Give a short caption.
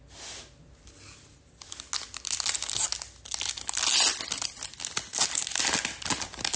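Foil wrapper of a Topps Chrome Formula 1 trading card pack being torn open and crinkled by hand.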